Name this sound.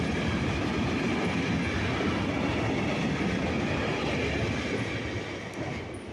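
freight train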